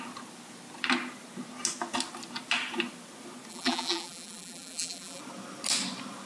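Small steel screwdriver bits clicking against a plastic bit case and snapping into the magnetic chuck of a precision screwdriver handle: a scattering of light, sharp clicks, the loudest about five seconds in.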